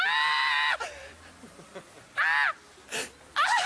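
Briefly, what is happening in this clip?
A man laughing in high-pitched shrieks.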